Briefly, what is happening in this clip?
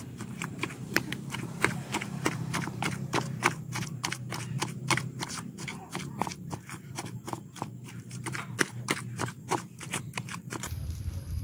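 Pestle pounding a wet fish-and-spice paste in a stone mortar.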